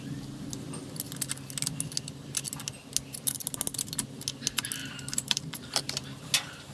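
A quick, irregular run of light metallic clicks and clinks, starting about half a second in and thinning out near the end: a screwdriver and small parts being worked by hand against the opened crankcase of a Honda XL250 engine.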